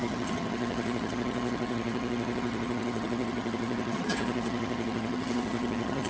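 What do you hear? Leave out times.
A steady machine hum holding one pitch with several overtones, broken now and then by short, sharp clinks and taps of small metal parts being handled on an engine block: about ten light strikes, spread out.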